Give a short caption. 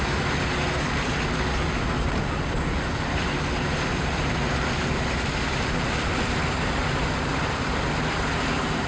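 Car driving steadily along a narrow lane: steady engine and tyre-on-road noise heard from inside the cabin.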